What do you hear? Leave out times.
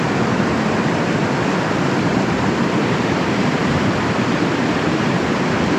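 Whitewater rapids of a rocky river rushing over boulders and small cascades in a steady, even wash of noise.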